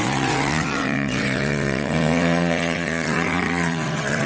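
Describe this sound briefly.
Off-road dirt bike engine revving hard under load on a steep climb, its pitch rising and dropping several times with the throttle and gear changes.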